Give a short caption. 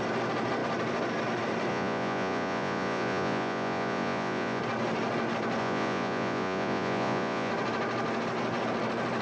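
Giddings & Lewis mill running steadily under power feed: a continuous machine whir with several constant tones and no change in speed.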